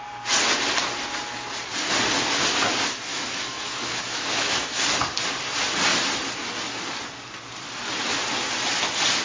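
Inflatable costume's nylon fabric rustling and brushing as the wearer moves, in repeated swells of hiss that rise and fall every second or two, over the steady low hum of the costume's blower fan.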